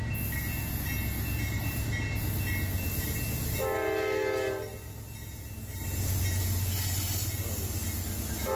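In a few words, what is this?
train horn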